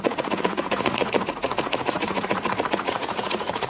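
A closed McDonald's salad box shaken hard by hand to mix in the dressing: the salad, pasta and mozzarella pieces rattle and knock against the box in a fast, even rhythm, about ten strokes a second.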